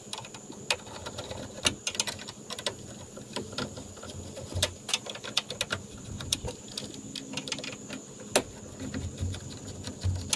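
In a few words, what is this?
handling clicks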